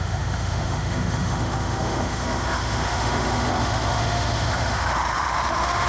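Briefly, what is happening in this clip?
Diesel truck engine idling steadily with a low hum.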